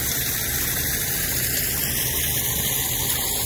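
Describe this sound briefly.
Water pouring down a small stacked-stone waterfall into a pond: a steady rushing splash whose tone slowly sweeps up and down.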